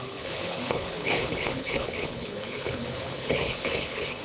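A spatula stirs and scrapes through masala-coated soya chunks frying in a metal pot, with a few sharp knocks of the spatula against the pot.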